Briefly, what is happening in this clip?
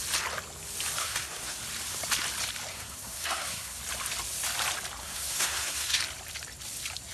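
Footsteps swishing through tall grass in irregular strokes, with a steady low rumble of wind on the microphone.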